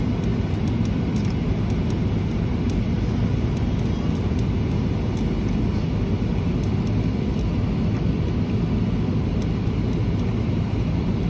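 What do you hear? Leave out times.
Steady cabin noise of a jet airliner on landing approach: an even rumble of the engines and rushing air, heard from a window seat over the wing.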